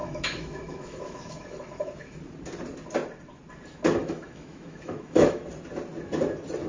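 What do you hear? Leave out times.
Rain in a garden: a steady hiss with a handful of sharp drip hits of heavy drops landing on hard surfaces.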